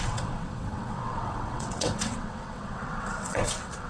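Kitchen knife chopping small sweet peppers on a plastic cutting board: a handful of sharp, irregularly spaced knocks of the blade against the board, two of them in quick pairs.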